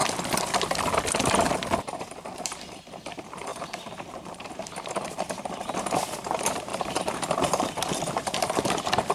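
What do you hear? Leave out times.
A loaded Cabela's folding wagon on its big plastic all-terrain wheels, rattling and clattering as it is pulled over a rough dirt trail.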